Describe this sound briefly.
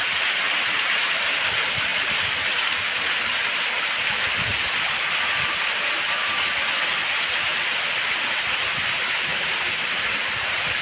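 Artificial waterfall pouring down rockwork into a pool.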